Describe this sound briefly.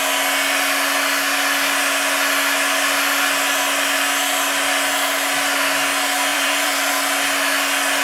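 Hand-held hot-air dryer blowing steadily, drying a fresh coat of paint on a clear polycarbonate RC buggy body.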